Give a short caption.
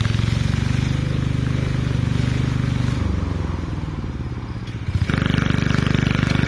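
Lister diesel engine on a ride-on mower running under load, its speed dropping and picking up several times.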